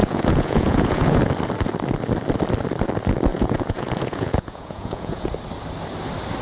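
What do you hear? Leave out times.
Waterfall pouring down close by, its spray hitting the microphone directly with a dense crackling patter.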